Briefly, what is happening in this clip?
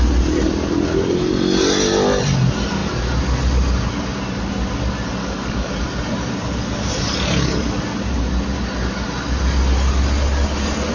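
Engine and road noise heard inside the cab of a moving truck: a steady low drone that swells and fades.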